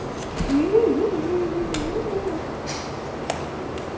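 Spatula scraping and tapping against a foil lasagna pan, a few short scrapes, while a low wavering hum-like tone rises and falls for about two seconds from about half a second in.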